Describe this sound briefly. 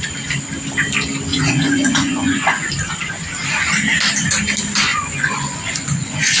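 Kittens and cats eating together, a patter of small wet clicks and smacks from their chewing. A low hum comes and goes underneath.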